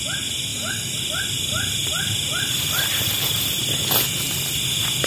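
Night insect chorus of crickets droning steadily at a swamp's edge. Over the first three seconds a run of short rising chirps repeats about twice a second. A brief soft knock comes about four seconds in.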